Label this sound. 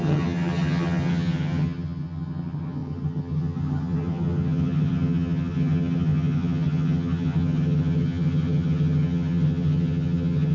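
motorcycle engine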